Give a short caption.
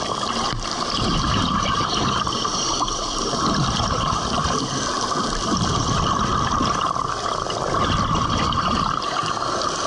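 Underwater sound picked up by a submerged camera.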